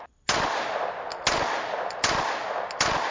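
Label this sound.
pistol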